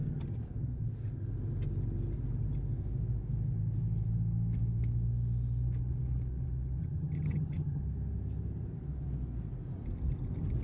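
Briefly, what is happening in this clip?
Car cabin sound while driving: a steady low engine hum and road rumble.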